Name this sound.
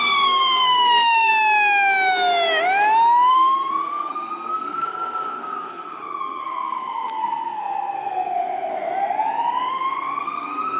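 fire engine siren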